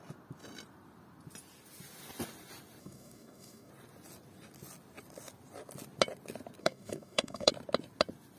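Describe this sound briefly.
A knife cutting through a crisp-crusted baked pastry in a metal plate: scattered clicks.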